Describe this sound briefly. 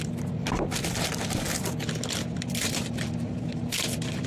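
Clear plastic packaging bags crinkling and crackling in irregular bursts as they are handled and opened, over a steady low hum.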